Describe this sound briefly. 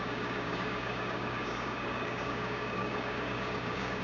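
Steady machine hum of a brake shoe projection seam welding machine running in automatic, with a few faint clicks.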